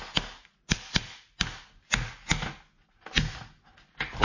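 Metal meat-tenderiser mallet striking a raw lobster's claw to crack the shell: about ten sharp knocks with uneven gaps between them.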